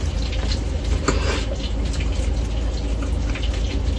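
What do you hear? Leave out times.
Spaghetti being slurped and eaten with forks, with brief scraping and clicking sounds over a steady background hiss and low hum.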